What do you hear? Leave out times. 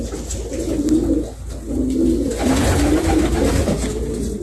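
Domestic pigeons at the nest as a parent feeds two squabs: continuous low, wavering pigeon sounds.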